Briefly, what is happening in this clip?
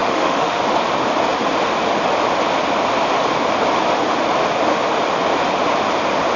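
The Whitewater River rushing over rapids: a loud, steady rush of water noise.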